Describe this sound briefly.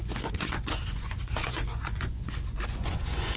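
A deck of tarot cards being shuffled by hand: a long run of quick card clicks and flutters.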